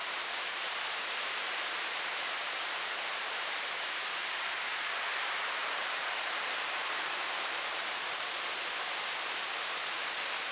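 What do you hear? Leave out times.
High-pressure water jets of an automatic tunnel car wash spraying a pickup truck, giving a steady, loud hiss of spray.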